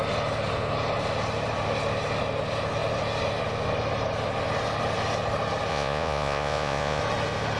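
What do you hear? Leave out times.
John Deere 8R tractor's six-cylinder diesel engine running steadily under load while pulling a field cultivator through the ground.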